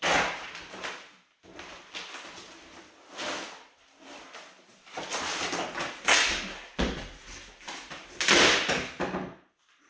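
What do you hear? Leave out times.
Old floor coverings being torn up and hauled away.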